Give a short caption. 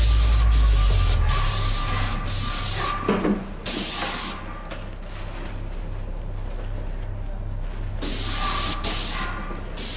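Airless paint spray gun with a 310 fine-finish tip at around 1400 PSI spraying primer onto banister spindles in short hissing bursts, the trigger pulled on and off over and over.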